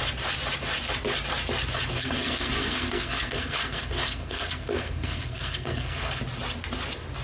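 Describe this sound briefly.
Black badger shaving brush working thick shaving-soap lather over the face: faint wet swishing, dotted with many small crackles.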